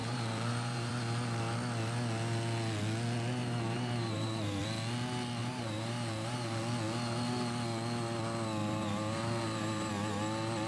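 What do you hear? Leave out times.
Small engine of a CHING YEE mini rotary tiller running steadily under load as its tines cut through weeds and soil, its pitch wavering slightly.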